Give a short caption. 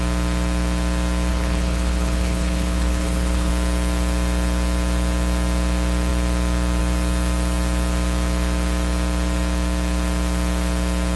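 Steady electrical hum with a stack of even overtones under a constant hiss: the noise floor of a silent film transfer, with no sound from the scene itself.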